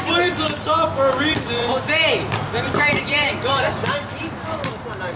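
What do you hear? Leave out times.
A basketball bouncing on a hard court, several separate irregular bounces.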